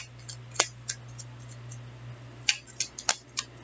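Tarot cards being handled as the next card is drawn from the deck: about seven sharp card clicks and snaps in two bunches, one near the start and one about three seconds in.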